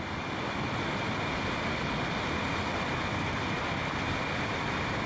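Rainforest creek cascading over rocks: a steady rush of water.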